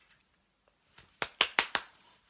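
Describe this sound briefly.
A woman's disgusted reaction to a shot of bad-tasting vodka.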